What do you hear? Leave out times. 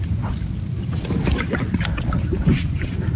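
Hooked longnose gar splashing lightly at the water's surface, with scattered short clicks and knocks over a low steady rumble.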